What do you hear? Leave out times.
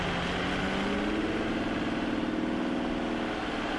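Vauxhall Omega's 3.2-litre 24-valve V6 engine running on the road, picked up by a microphone in the engine bay beside the K&N air intake, under steady road noise.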